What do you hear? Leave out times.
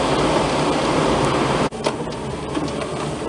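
Steady road and tyre noise of a car driving on wet pavement, heard from inside through a dashcam's microphone.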